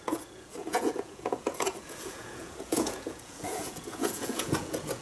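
The back cover of a 1970 Magnavox cassette player deck, its screws removed, being pried and wiggled by hand: irregular clicks, knocks and scraping from the case, with one sharper knock about three seconds in.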